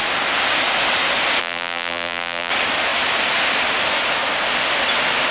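Steady, even rush of water from Roaring Springs, a spring-fed waterfall gushing straight out of the canyon wall.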